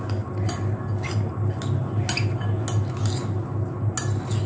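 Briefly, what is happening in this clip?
Steel spoon stirring salad in a glass bowl: irregular clinks and scrapes of metal against glass.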